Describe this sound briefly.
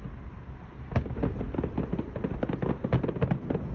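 Aerial fireworks display.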